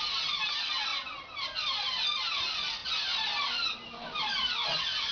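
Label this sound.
train wheels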